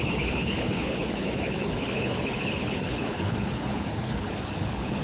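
Column of WWII-era military jeeps driving slowly past, their engines running steadily at low speed.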